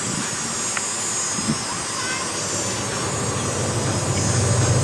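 Steady, high-pitched chirring of an outdoor insect chorus. A low hum swells in under it near the end.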